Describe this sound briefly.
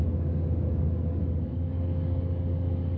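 Class 168 diesel multiple unit heard from inside the passenger saloon: a steady low drone from the underfloor diesel engine and running gear.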